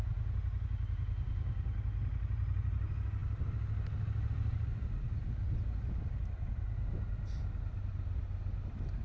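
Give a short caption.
Motorcycle engine running steadily at a low cruise, heard from a camera mounted on the bike, with a deep drone and slight rises and falls in revs.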